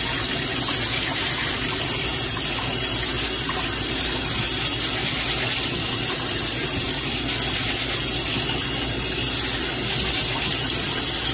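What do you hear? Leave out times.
Kitchen tap running steadily into a sink as rice is rinsed until the water no longer runs white with starch, with a few light knocks of handling.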